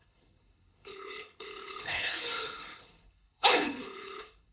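Outgoing phone call ringing on speakerphone: a double ring tone, two short steady beeps in quick succession, with a further ring near the end. Short loud noisy bursts come between the rings, the loudest just before the last one.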